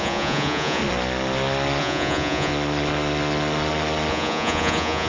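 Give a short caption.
Racing motorcycle engine heard from onboard at race pace, its pitch climbing hard under acceleration and falling away as it slows for corners.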